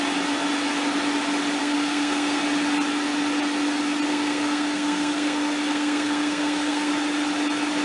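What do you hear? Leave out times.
Countertop food processor puréeing ripe bananas: a few clicks and knocks as the lid is fitted and locked.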